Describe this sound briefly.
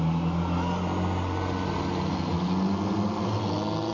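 Engine of a military flight-line tow tractor running as it pulls a loaded munitions trailer, its low hum rising and falling slightly in pitch.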